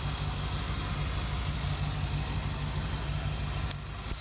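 Chevy 454 big-block V8 idling steadily with a low, even pulse, heard from beside the open engine bay. A single short knock near the end.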